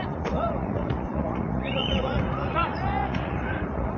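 Distant shouts and calls from players across an open field over a steady rushing background noise, with one sharp crack about half a second in.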